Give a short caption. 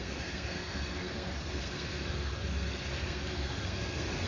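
Freight train rolling past, its wheels rumbling and clacking over the rail joints.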